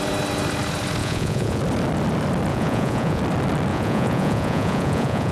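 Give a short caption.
Helicopter in flight heard from inside the cabin: the engine and rotors running as a loud, steady noise.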